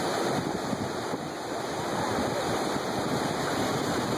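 Ocean surf breaking and washing in over the shallows: a steady rushing noise.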